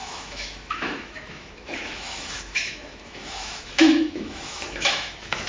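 Red-breasted parakeet clambering on a metal wire birdcage: a few scattered light knocks and rustles, with one sharper, louder sound about three and a half seconds in.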